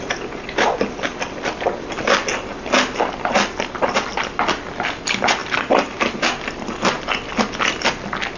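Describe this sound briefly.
Close-miked chewing of a mouthful of rice soaked in beef-rib soup, topped with kimchi: a steady run of small wet smacks and crunches.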